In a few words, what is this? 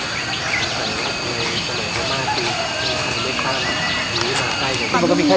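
outdoor ambience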